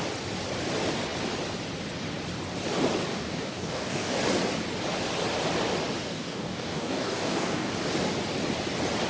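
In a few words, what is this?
sea waves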